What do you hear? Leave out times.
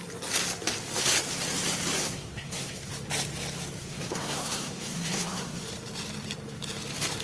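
Dry leaves rustling and crackling in irregular bursts as chickens scratch and peck through leaf litter, over a faint steady low hum.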